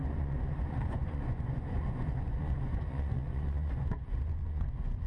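Rally car's engine heard from inside the cabin, running low and steady as the car creeps forward at slow speed, with a single sharp click about four seconds in.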